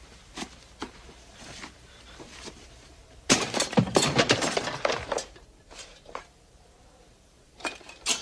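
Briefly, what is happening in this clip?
Hands rummaging through a trunk of old clothes, with soft rustling and light knocks.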